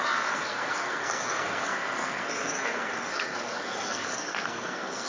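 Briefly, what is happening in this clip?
Outdoor ambience: many small birds chirping in quick, high calls over a steady background hiss.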